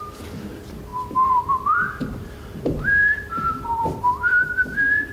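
A person whistling a slow tune: a single pure note that steps and slides between pitches, pausing between short phrases. A few faint knocks come through underneath.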